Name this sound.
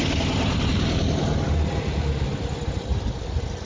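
vehicle engine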